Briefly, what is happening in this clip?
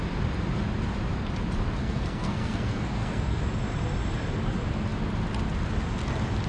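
City street ambience: steady road traffic noise of passing vehicles.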